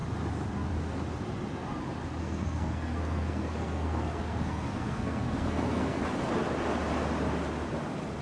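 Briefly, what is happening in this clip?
Large sportfishing yachts' diesel engines running with a steady low drone as the boats plough through rough water, with the rush of spray, waves and wind.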